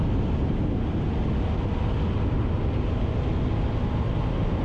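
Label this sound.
motorcycle engine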